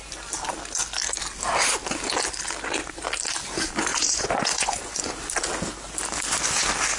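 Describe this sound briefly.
Close-miked eating sounds: a person bites into and chews soft glazed bread.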